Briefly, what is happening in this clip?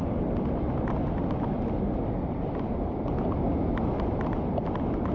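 Loud, steady rush of muddy floodwater pouring over a wide low weir and churning through the pool below.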